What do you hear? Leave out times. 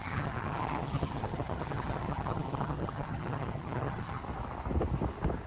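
Steady jet engine roar from a Boeing 787-9 rolling out on the runway after landing, with wind on the microphone.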